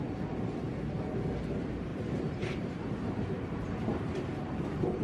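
New York City subway train moving through the station beside the platform: a steady, loud rail noise of wheels on track.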